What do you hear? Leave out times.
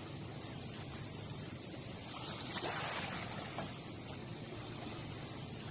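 Steady, high-pitched buzz of insects in the island's trees.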